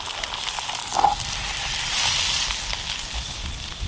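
Potato slices frying in foaming butter in a pan: a steady sizzle that swells about two seconds in, with a few light clicks.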